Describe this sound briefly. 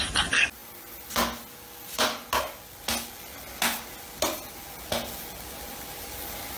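A cat swatting with its paw, giving about a dozen sharp, irregularly spaced slaps or knocks, each ringing briefly.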